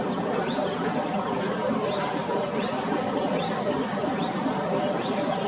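Outdoor ambience of small wild birds giving many brief, high, downward-sweeping chirps over a steady low murmur, with one sharper chirp a little under one and a half seconds in. Short high paired notes recur about once a second.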